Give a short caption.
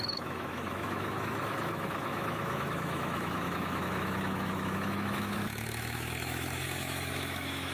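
Tractor engine sound running and revving.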